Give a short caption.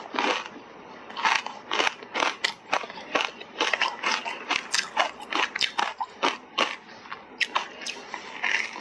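Ice coated in matcha powder being bitten and chewed close up.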